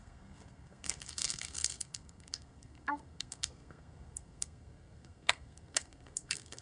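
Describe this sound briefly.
Clear plastic candy bag crinkling as a small child handles it, in irregular bursts of rustling with short pauses between.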